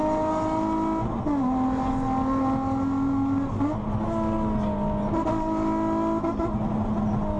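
Sports car engine running at high revs under hard acceleration, its pitch dropping sharply at gear changes about one and a half and four seconds in.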